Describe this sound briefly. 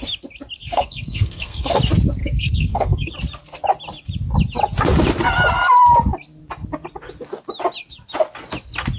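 A mother hen clucking while her chicks peep almost without pause, many short high peeps that each fall in pitch, broken by a few brief rustling noises.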